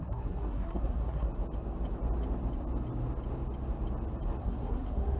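Car cabin sound: steady low engine and tyre rumble while driving, with a light, even ticking of the turn-signal indicator at about three ticks a second starting about half a second in.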